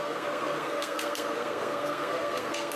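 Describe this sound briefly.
Hand hammer striking red-hot steel rebar on an anvil in quick runs of blows with short pauses between, over a steady loud machine drone.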